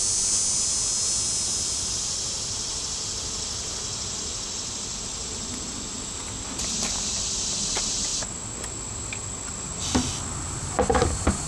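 Steady high-pitched insect chorus, with a louder stretch about two-thirds of the way through. A few sharp knocks near the end.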